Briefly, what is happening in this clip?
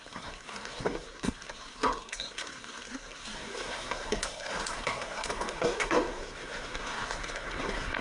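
Mountain bike riding down a rough, leaf-covered dirt trail: a steady rush of air and tyre noise with frequent knocks and rattles as the bike goes over the ground. After about half the time it grows much quieter as the bike slows.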